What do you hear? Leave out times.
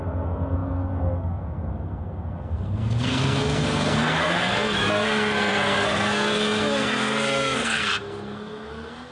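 BMW E92 335i's twin-turbo N54 3.0-litre straight-six revving hard under full acceleration on a drag strip. Its pitch climbs and drops again and again through the gear changes.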